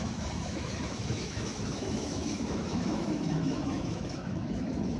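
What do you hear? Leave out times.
Canadian Pacific freight cars rolling past, mostly empties.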